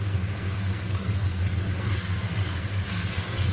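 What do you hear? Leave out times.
Tomatoes sizzling as they are stir-fried in a wok, with a metal spatula scraping and clicking against the wok again and again, over a steady low hum.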